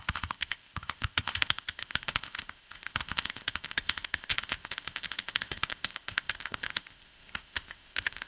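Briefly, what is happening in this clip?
Typing on an aki27 Cocot46plus keyboard fitted with Keyreative ABS Cherry-profile blank keycaps over Gateron Speed Silver linear switches: fast runs of clacking keystrokes broken by short pauses.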